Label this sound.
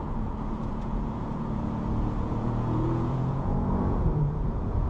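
car engine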